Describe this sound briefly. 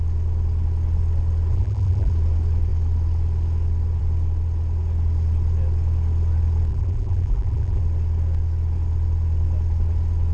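Cessna 172's piston engine running steadily at low power, a constant deep drone heard inside the cabin, while the aircraft sits on the ground for its pre-takeoff checks.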